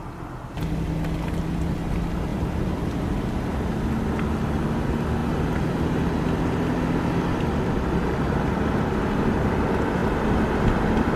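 Motor vehicle running: a steady low hum over rushing noise, which gets louder about half a second in and then cuts off abruptly near the end.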